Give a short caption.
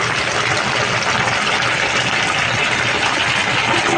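Coconut-milk stew of crab, shrimp, string beans and squash simmering in a pan, with a steady, faint bubbling hiss.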